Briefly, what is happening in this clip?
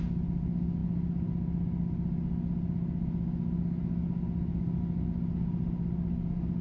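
Class 156 Super Sprinter diesel multiple unit's underfloor Cummins diesel engine running steadily under power as the train gets under way, heard from inside the passenger saloon as a low, even drone.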